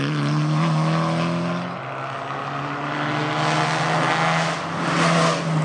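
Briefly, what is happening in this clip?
Rally cars racing past one after another at full throttle. The engines rev up and down through quick gear changes and lift-offs, and the pitch climbs as each car approaches and falls away as it passes.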